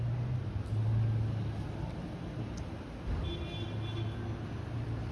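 City street traffic: vehicle engines running with a steady low hum that swells and eases. A short high-pitched tone sounds about three and a half seconds in.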